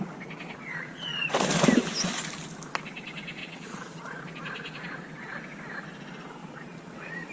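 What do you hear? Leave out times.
Small birds singing and chirping, short whistled and trilled phrases on and off throughout.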